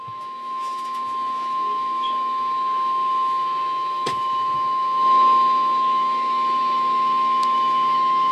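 NOAA Weather Radio warning alarm tone: one steady 1050 Hz tone, held for about nine seconds, then cut off abruptly. It signals that an emergency warning is about to be read. A few sharp clicks come just at the start and again about four and a half seconds in.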